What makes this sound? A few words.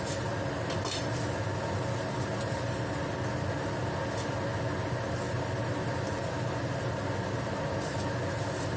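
cutting board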